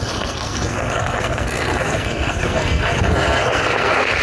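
Steady rumble and rustle of a wheeled lawn chair rolling over a dirt and gravel lot, with wind buffeting the microphone. The noise grows louder in the second half as the chair comes closer.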